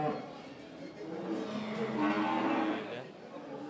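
Cattle mooing: one long, steady moo in the middle.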